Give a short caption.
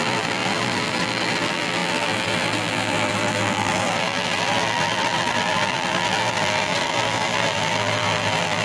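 A 1980s Hero Majestic moped's small single-cylinder two-stroke engine idling steadily after repair, on its first start.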